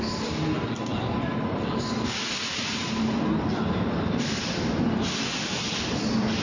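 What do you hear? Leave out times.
Indian Railways WAP-7 electric locomotive rolling into the platform at the head of passenger coaches: steady wheel rumble with a low hum and several bursts of hiss.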